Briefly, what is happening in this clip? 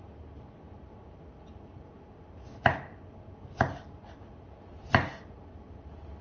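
Kitchen knife slicing tomatoes and knocking on a wooden cutting board: six sharp, separate chops at uneven intervals.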